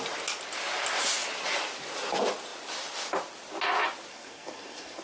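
Short metal clinks and knocks with a little scraping, from steel parts being handled and a steel part slid onto a freshly turned taper arbor held in the lathe. The loudest knocks come a little past two seconds and again near four seconds.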